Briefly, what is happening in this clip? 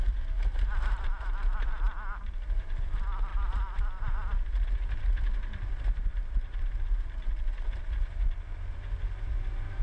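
A scooter travelling over a bumpy gravel road, heard as a loud, steady low rumble of road and wind noise on the mounted camera.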